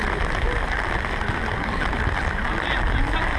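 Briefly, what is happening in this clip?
Footballers' voices calling faintly across the pitch during play, over a steady low rumble and hiss of outdoor background noise.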